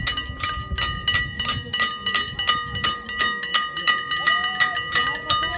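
A metal handbell rung continuously with rapid strokes, about four or five a second, its bright ringing tone sustained between strikes. Voices can be heard faintly underneath.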